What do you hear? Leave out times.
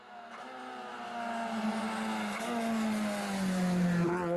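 Peugeot 208 R2 rally car's four-cylinder engine revving hard, its pitch climbing and dropping again and again through gear changes and lifts.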